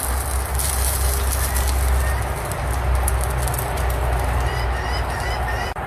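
Low steady rumble with a noisy background, and a series of short, faint bird chirps from about one and a half seconds in.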